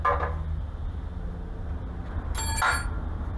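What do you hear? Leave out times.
Metal engine valvetrain parts clinking as the rocker arms are taken off the cylinder head.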